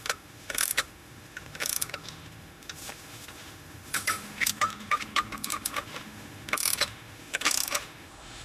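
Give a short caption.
Click-type torque wrench ratcheting in short bursts as spare-tire lug nuts are run down to 90 ft-lb.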